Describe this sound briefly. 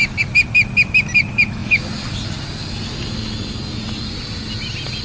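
Osprey calling.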